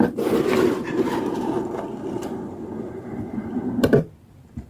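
Cardboard mailer box being opened by hand: a sharp tap, then a long faint scraping and rustling of cardboard that fades out, and a few quick clicks near the end.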